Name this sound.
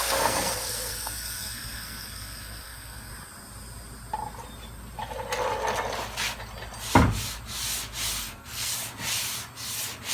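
sanding block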